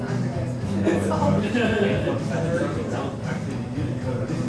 Downtown, Detroit, MI, USA - jacoby's german biergarten
jacoby's german biergarten, 624 brush st, detroit, mi 48226